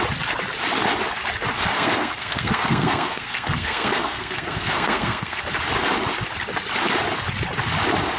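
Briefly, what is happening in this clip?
Muddy water being bailed out of a shallow ditch with a plastic bucket.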